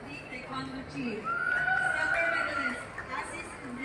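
A person's long, high-pitched yell, held for about a second and a half from about one and a half seconds in, over the chatter of a crowd.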